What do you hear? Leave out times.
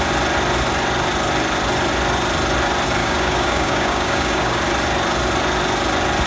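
Steady mechanical whir of a running film projector, unchanging, with a constant low hum.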